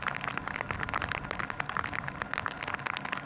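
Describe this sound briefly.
Light rain pattering: a dense, irregular crackle of small ticks.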